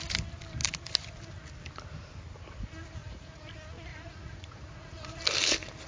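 Crisp leaves crackling as a leaf wrap is folded in the hands, then, about five and a half seconds in, a loud crunchy bite into the wrap. A faint, steady insect buzz runs underneath.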